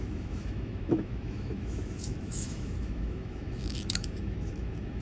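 Steady low background rumble, with a soft knock about a second in and a few faint light clicks around two and four seconds in.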